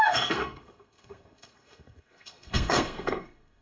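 A baby's short wordless squeal that bends up and down in pitch, then one loud thump about three seconds in.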